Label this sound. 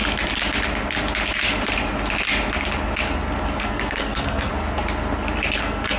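sachet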